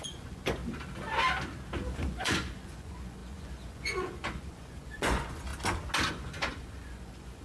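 Rear doors of a two-place horse trailer being unlatched and swung open: a string of sharp metal clanks and knocks from the latches and doors, the loudest about two and a half and six seconds in.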